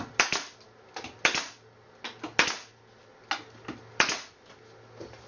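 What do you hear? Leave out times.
Pneumatic nail gun firing fasteners into wooden bat-house partitions.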